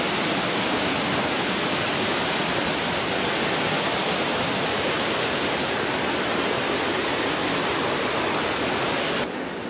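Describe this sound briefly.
River rapids rushing.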